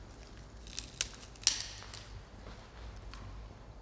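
A few sharp, crisp snips or clicks: three close together about a second in, and a fainter one later.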